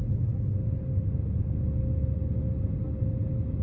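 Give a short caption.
Jet airliner engine and airflow noise heard from inside the passenger cabin while climbing after takeoff: a loud, steady low rumble with a constant mid-pitched hum running through it.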